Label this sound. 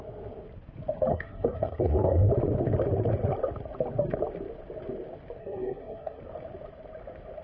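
bubbles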